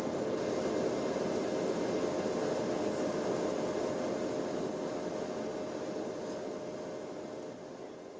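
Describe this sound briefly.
Steady drone of aircraft engines and rushing air inside the cabin of a plane in flight.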